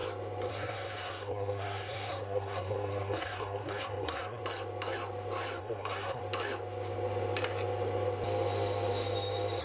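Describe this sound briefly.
Mini lathe running with a steady motor hum.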